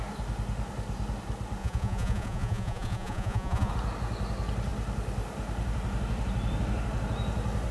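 Low, steady engine rumble of a vehicle, growing a little louder about one and a half seconds in.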